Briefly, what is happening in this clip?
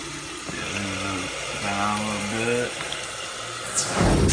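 Sausage patties frying in a pan.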